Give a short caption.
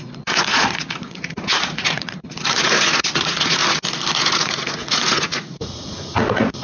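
Close-up handling of household packaging: plastic and cardboard rustling, crinkling and knocking in short, irregular bursts.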